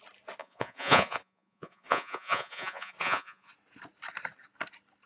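Stiff plastic blister packaging crackling and snapping in irregular bursts as it is pried off its card backing to free a die-cast Matchbox truck.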